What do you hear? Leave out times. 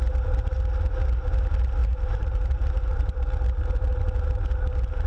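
1907 Diatto A. Clément 25/35HP engine running steadily as the open car drives along at road speed, under a heavy low rumble of wind on the microphone.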